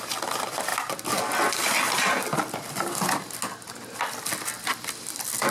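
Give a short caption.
Plastic wrapping and cardboard packaging crinkling and rustling as they are handled, with scattered sharp crackles and light taps.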